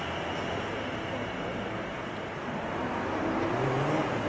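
South West Trains electric multiple unit running away along the line: a steady rumble of wheels on rail. From about three seconds in, a low drone comes in, rising in pitch and growing louder.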